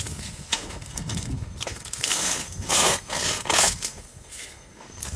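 Hand pruning saw cutting through a snow-laden conifer branch: a run of quick, uneven rasping strokes, heaviest around the middle.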